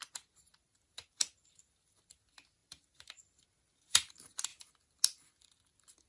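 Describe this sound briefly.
Hard plastic parts of a Transformers Kingdom Warpath toy clicking as they are pressed and pegged into place, locking the tank mode together.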